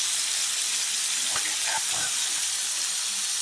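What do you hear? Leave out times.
A beef burger patty and potato rounds sizzling steadily on a hot flat-top griddle, an even hiss of fat and juices frying.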